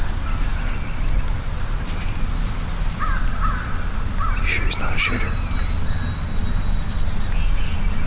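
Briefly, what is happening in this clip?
Small birds chirping and calling in short, quick sweeping notes.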